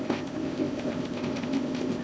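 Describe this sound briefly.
Train running steadily along the track, a continuous rumbling drone with a steady hum, broken by irregular sharp clicks of the wheels over rail joints.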